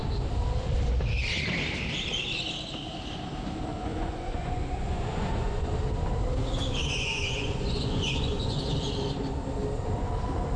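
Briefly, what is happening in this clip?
Electric go-kart driven hard, heard from on board.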